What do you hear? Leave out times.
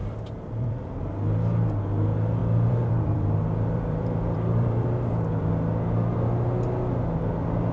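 Ford Everest's 3.0-litre V6 turbo-diesel at full throttle, heard from inside the cabin as it accelerates hard from a standstill towards 120 km/h; the engine note climbs and breaks off at each upshift of the automatic gearbox.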